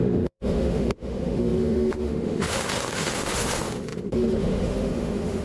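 A car tyre rolling slowly on asphalt and crushing crunchy objects, with a burst of crackling about three seconds in, over the low rumble of the car.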